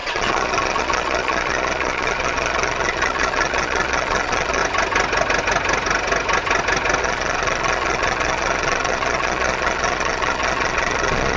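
Tractor engine sound, laid over the picture of toy tractors, starting up about half a second in and running with a rapid, even beat. About eleven and a half seconds in it changes to a deeper, steadier note.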